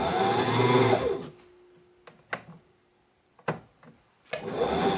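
Vintage electric sewing machine's motor run twice from the foot pedal to wind a bobbin, each time whirring up in pitch and falling back as the pedal is released, with a few clicks from handling the bobbin winder in between. The bobbin is not winding because it has been pushed down too far on the winder spindle.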